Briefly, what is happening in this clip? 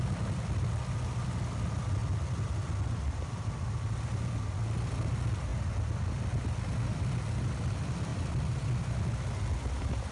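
A biplane's piston engine and propeller droning steadily in cruise flight, with wind rushing past the open airframe.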